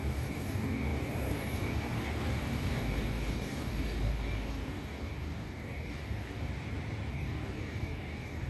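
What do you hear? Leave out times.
SU45 diesel locomotive passing close under load.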